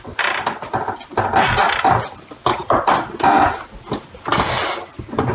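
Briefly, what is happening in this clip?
Scattered knocks and taps of plastic biscuit cutters and a wooden rolling pin against a wooden table as soft dough is cut into letters and rolled out.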